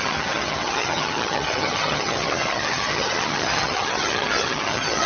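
Busy shopping-mall ambience: a steady wash of background noise with faint, indistinct crowd voices.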